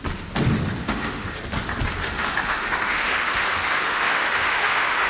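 Opera house audience applauding. It starts with scattered claps and a low thud about half a second in, then swells into full, steady applause.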